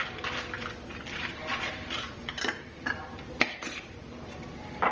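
Sesame seeds shaken from a small spice jar into a plastic-lined slow cooker: a quick run of light rattling ticks, then two sharper clicks from the jar and its lid about two and a half and three and a half seconds in.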